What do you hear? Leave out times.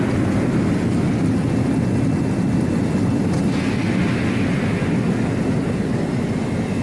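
Fruit-and-vegetable bubble washing machine running: a steady rumble of its air blower and water churning with air bubbles.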